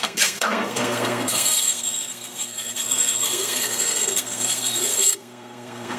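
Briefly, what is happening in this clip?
Band saw running and cutting a thin polycarbonate sheet: a steady motor hum under a rasping cutting noise.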